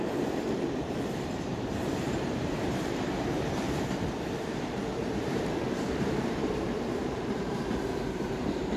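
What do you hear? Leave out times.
New York subway trains rumbling through the station.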